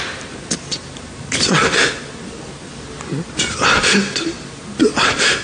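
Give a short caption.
A man crying quietly: three short bouts of shaky, sobbing breaths and whimpers, the first with a falling moan, after a few faint sniffs.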